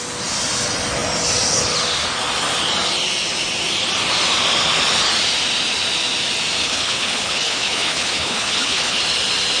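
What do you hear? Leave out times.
Canister pet blow dryer running, blowing air through its hose and nozzle with a steady rushing hiss and a high motor whine.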